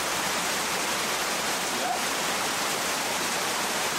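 Steady rushing of a mountain creek flowing over rocks, an even, unbroken wash of water noise. A single brief note sounds once about two seconds in.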